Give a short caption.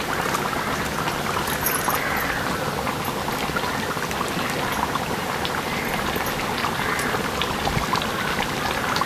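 Lamb curry bubbling and sizzling in a large iron kadai, with a perforated metal ladle stirring and scraping the pan.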